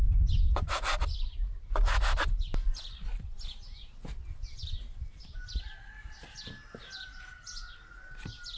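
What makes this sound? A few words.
rooster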